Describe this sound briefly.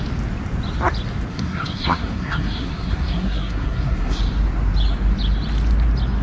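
Mallard ducks quacking and chattering, with many short clicks scattered through it, over a steady low rumble.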